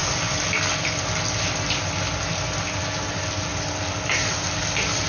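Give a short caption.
Chopped onions sizzling as they fry in hot oil in a metal kadai, a steady hiss. A wooden spatula stirs them, scraping and knocking against the pan a few times.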